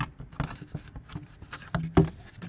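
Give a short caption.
Hands handling a thin printed sheet: rustling with a string of sharp taps and clicks.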